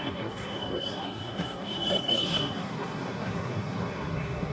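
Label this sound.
PA system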